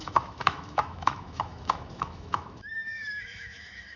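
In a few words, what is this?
horse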